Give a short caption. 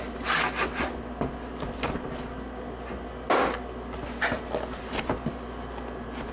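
Cardboard keyboard box sliding out of its outer sleeve and being handled.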